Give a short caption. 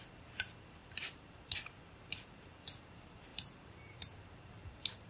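Small metal magnet balls clicking as they snap onto each other.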